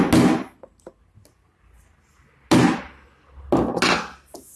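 Hammer driving a small nail into the table saw's table: two quick blows at the start, then after a pause a louder knock and two more blows about a second later.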